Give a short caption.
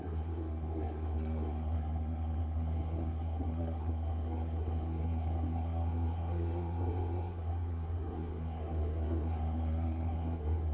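Car driving slowly in gear: a steady engine and road drone under a high, wavering whine from the H1R4 gearbox that rises and falls with road speed. The whine is the sign of a whining, worn gearbox.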